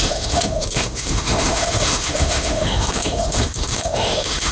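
Sharp clicks and knocks from a red plastic colander of small river fish being handled and shaken over a plate. A faint short animal call repeats about five times behind it.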